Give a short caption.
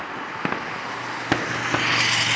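Aerial fireworks display.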